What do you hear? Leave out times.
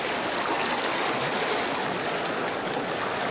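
Sea water washing over shoreline rocks.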